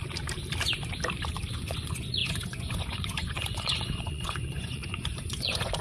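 Wet squishing and scattered soft clicks of raw chicken pieces being kneaded by hand in marinade on a plate, over a steady low rumble. A few short, high downward bird chirps come in now and then.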